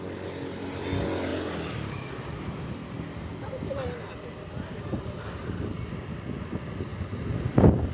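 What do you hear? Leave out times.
Wind buffeting the microphone of a handlebar-mounted camera on a moving bicycle.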